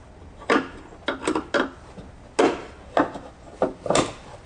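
Short metal clicks and knocks, about eight at irregular spacing, as a new hood strut is worked onto its mounting studs by hand.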